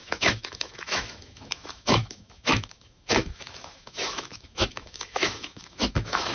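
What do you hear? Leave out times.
Hands squeezing, poking and stretching a large mass of glossy pink slime: a steady run of sticky clicks, pops and crackles.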